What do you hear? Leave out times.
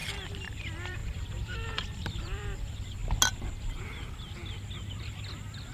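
Birds calling over and over in short chirps and squawks, with a steady low rumble underneath.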